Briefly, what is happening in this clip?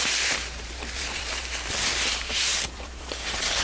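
Close-up chewing and crunching of food in the mouth, starting with a bite into a crisp lettuce wrap.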